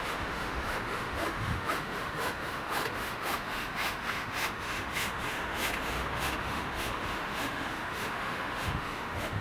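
Steady street traffic noise with a rhythmic scraping rub, about two strokes a second, in step with walking.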